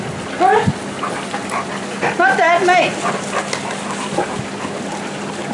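Two short, high-pitched wavering voice sounds, the second one longer, about a second in and again about two and a half seconds in.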